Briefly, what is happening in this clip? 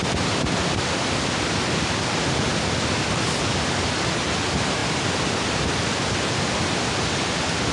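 Steady hiss of background noise picked up by a low-quality camera microphone.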